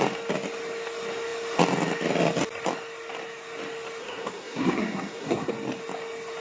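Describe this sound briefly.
Electric hand mixer running steadily, its beaters whipping egg whites into boiled icing in a stainless steel bowl. A steady motor whine, with frequent clicks and scrapes as the beaters strike the metal bowl.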